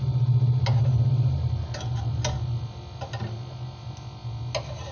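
Steel kitchen tongs clicking and tapping against a non-stick frying pan as slices of bread are turned over: a handful of sharp, separate clicks over a steady low hum.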